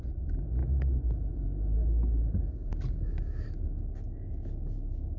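Jeep Wrangler driving slowly, a steady low engine and road rumble heard from inside the cabin, with scattered light clicks and knocks.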